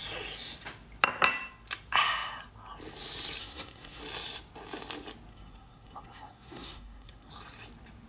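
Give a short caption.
Close-up eating sounds of a person biting into and chewing Australian rock lobster meat.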